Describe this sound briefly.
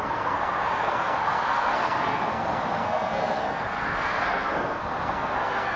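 Motorway traffic: heavy lorries and cars passing in a steady stream, tyre noise and diesel engines swelling and fading as each vehicle goes by.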